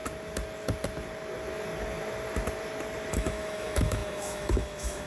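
Computer keyboard keystrokes and mouse clicks, about a dozen scattered, irregular clicks with the loudest a little before the end, over a faint steady hum.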